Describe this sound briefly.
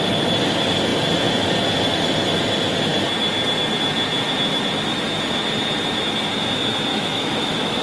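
Jet engines of a large multi-engine aircraft running at takeoff power, heard from inside the cockpit: a steady rushing noise with a high, steady whine.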